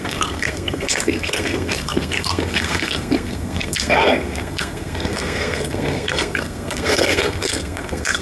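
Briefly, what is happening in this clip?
A person biting and chewing shell-on prawns from a seafood boil, with crunching and many short clicks and cracks of shell scattered throughout.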